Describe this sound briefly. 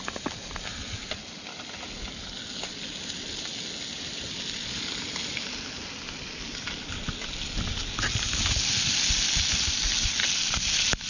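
A thick fish fillet sizzling in butter in a thin camping frying pan, with a few sharp taps of a spatula against the pan.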